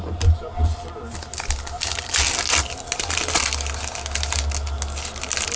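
A foil wrapper of a Panini Illusions football card pack being torn open and crinkled in the hands: a run of sharp crackles, loudest a little past one and a half seconds in.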